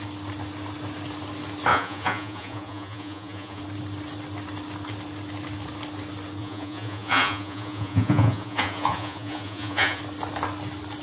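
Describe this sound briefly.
Wooden spoon stirring chunks of meat in a stainless steel pot, knocking and scraping against the pot's sides in irregular clacks, over a steady low hum.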